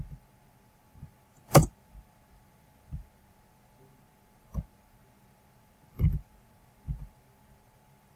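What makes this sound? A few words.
computer mouse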